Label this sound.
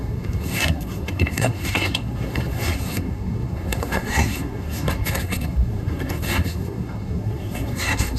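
playing cards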